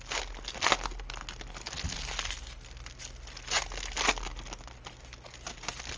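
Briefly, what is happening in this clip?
Foil trading-card pack wrappers crinkling and tearing as football card packs are ripped open and the cards handled.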